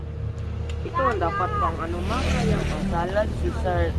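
Steady low rumble of a motor vehicle engine running, with people talking in the background from about a second in.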